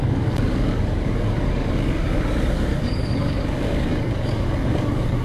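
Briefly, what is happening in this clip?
Motorcycle running at low speed in slow, congested city traffic. Its engine blends with the steady rumble of the jeepneys and tricycles around it.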